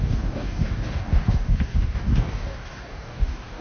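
Wind blowing across the microphone in uneven low gusts, easing off near the end.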